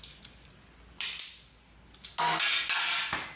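Sharp snaps and clicks of hand tools working on electrical wire: a few light ticks, two crisp snaps, then a louder burst of clicking and clatter about two seconds in.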